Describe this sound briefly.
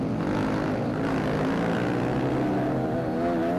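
Several trail motorcycles running together, their engines revving up and down at different pitches.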